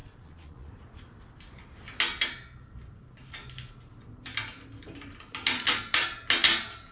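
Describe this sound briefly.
Metal grille bracket and grille frame clinking and knocking as they are handled and fitted into place.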